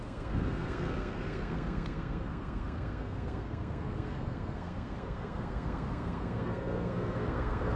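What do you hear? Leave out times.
Street ambience with a motor vehicle passing by.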